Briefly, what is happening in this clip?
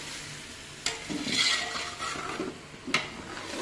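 Metal spatula stirring and scraping chicken pieces around a stainless steel pot, with irregular clinks and scrapes against the pot, over a steady sizzle of the chicken frying.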